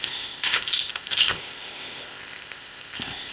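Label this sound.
ratchet wrench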